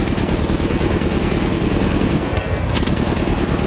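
Rapid automatic gunfire, loud and unbroken, with the shots coming in a fast, even stream. A sharper crack stands out about three seconds in.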